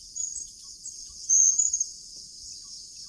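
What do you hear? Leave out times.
Steady, high-pitched insect chorus, with several brief high chirps over it.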